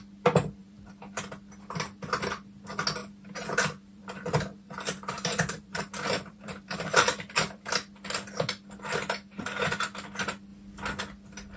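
Small metal paint tins clicking and clattering against one another as they are rummaged through, a quick, irregular run of light knocks.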